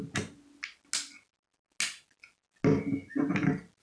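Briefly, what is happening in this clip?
Plastic Lego bricks being pressed and snapped together by hand, giving several separate sharp clicks. A child's voice murmurs softly at times in between.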